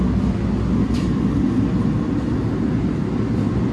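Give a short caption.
Steady low machine hum.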